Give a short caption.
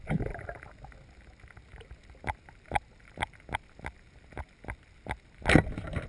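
Underwater sound of a spearfishing diver swimming over a reef: water rushing and gurgling past the camera.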